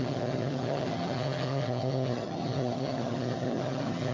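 Small engine of a homemade radio-controlled go-kart revving as the kart drives, with a servo working its throttle. It holds a steady high pitch, drops briefly about two and a half seconds in, picks up again, then eases off at the end.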